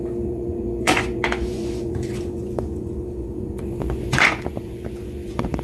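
Metal spoon knocking and clicking while butternut squash pulp and seeds are scooped out and dropped into a plastic tub: two sharp knocks, the louder about four seconds in, and a few light clicks, over a steady low hum.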